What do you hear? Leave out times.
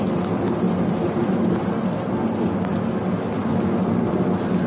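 Cabin sound of a Volvo B11R coach cruising at highway speed: the steady drone of its 11-litre six-cylinder diesel blended with road and wind noise, with scattered light rattles.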